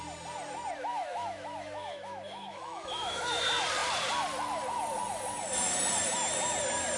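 Police car siren on a rapid yelp, its pitch sweeping up and down about four times a second, with a second siren tone gliding slowly down across the middle.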